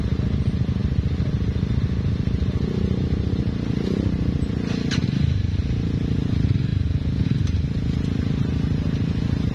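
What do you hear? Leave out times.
Motorcycle engines running in slow stop-and-go traffic, a steady low drone whose pitch rises and falls now and then as the bikes creep forward.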